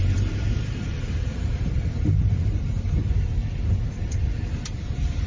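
Car rolling slowly, heard from inside the cabin as a low, uneven rumble.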